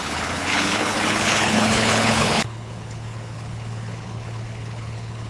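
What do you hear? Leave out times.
Pickup truck driving through standing water on a wet road.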